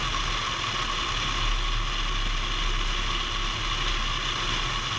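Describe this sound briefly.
Piper PA-28 Warrior's four-cylinder Lycoming engine and propeller running steadily, mixed with rushing airflow, heard from a camera mounted under the tail.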